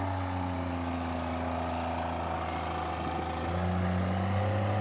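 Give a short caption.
Lifted GMC pickup mud truck's engine held at high, steady revs as the truck churns through a mud pit, with the rush of mud and water thrown by the tires.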